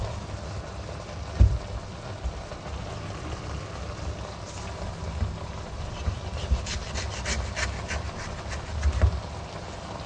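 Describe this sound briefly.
Sliced mushrooms and spinach sizzling steadily in a frying pan, with occasional sharp knocks and clicks.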